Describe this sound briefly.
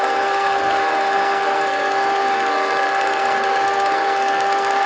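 Vintage film projector running: a steady motor whir with a constant whine.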